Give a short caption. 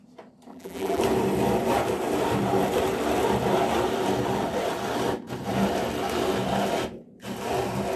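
Walnuts being ground in a hand-cranked rotary drum grater: a few light clicks.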